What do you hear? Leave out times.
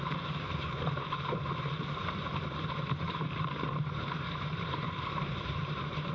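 Steady rush of wind on the microphone and water streaming and splashing past the hull of a Dart 18 catamaran sailing at speed, with a few sharp knocks.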